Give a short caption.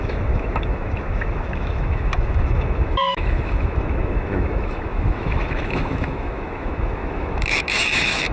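Wind buffeting the microphone, with water lapping against the kayak.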